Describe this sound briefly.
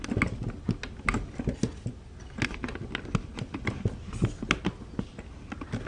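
Handling noise: irregular light clicks, taps and knocks.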